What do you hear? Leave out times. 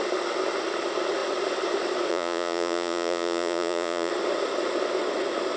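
Electric 2-litre kitchen kettle heating water: a steady, even rushing noise.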